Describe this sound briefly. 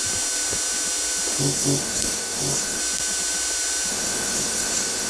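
Steady electrical hum and hiss from the recording, with a faint high whine and a few scattered faint clicks.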